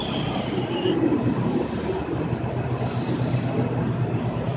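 New York City subway work train, a service locomotive with a converted R-25 crew cab car, at the platform: a steady low rumble and hum, with high hissing that comes and goes in stretches of a second or so.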